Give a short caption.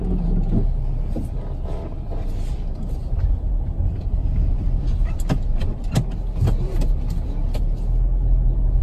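Car interior noise while driving slowly: a steady low rumble of engine and tyres, with scattered clicks and knocks.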